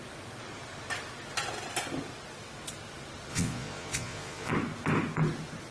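Chunks of ginger dropped into a granite stone mortar: about ten irregular taps and clicks on the stone, growing louder, with three heavier knocks near the end.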